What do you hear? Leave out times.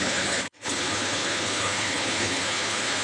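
Steady fan-like whooshing noise with a low hum.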